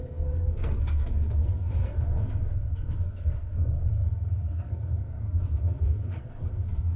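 Tram running along the track: a loud, steady low rumble that starts suddenly and carries on, with scattered clicks and knocks over it.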